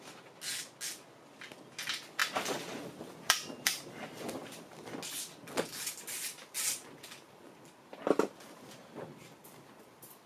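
Irregular metallic clinks, clicks and rattles of a Honda K24A timing chain and hand tools being handled as the chain is worked off its sprockets, with a couple of sharper knocks, one about a third of the way in and one near the end.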